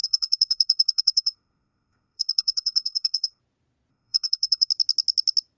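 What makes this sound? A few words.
cricket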